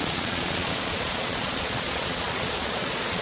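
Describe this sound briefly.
Small waterfall pouring steadily over a rock ledge into a pool.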